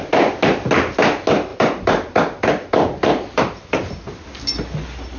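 Masonic acclaim: hands clapping together in a steady, even rhythm of about three claps a second, some fifteen in all, stopping a little past three and a half seconds in.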